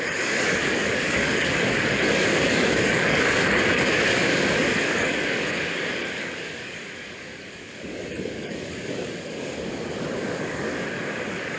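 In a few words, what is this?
wind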